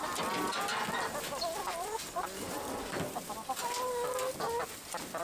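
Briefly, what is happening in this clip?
Domestic hens clucking and calling, many short wavering calls overlapping, as their mobile coop is towed. Scattered clicks and knocks from the coop being wheeled over rough ground run through it.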